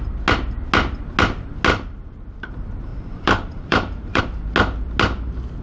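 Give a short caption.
Batoning: a wooden baton striking the spine of a Böker Bushcraft Plus knife to drive the blade through a branch on a chopping block.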